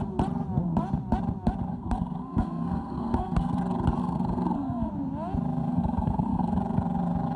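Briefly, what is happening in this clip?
Sport motorcycle engine held on the rev limiter.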